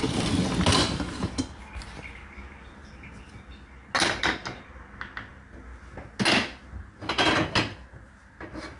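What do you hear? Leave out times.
Dishes and glasses clinking and knocking against the wire racks of an open dishwasher as they are handled.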